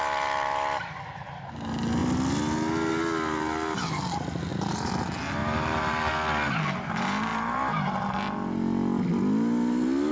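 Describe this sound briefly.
Turbocharged Polaris RZR XP 900 parallel-twin engine at full throttle under load in sand, held at a steady high rev for long stretches.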